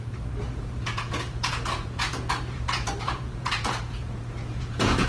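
A scatter of light clicks and taps as a toddler crawls among plastic laundry baskets and toys, then one louder knock about four and a half seconds in.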